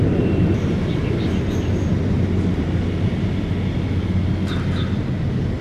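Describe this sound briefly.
A Mirage 2000 fighter's single jet engine rumbling as it goes away after a low pass, the deep roar slowly dying down.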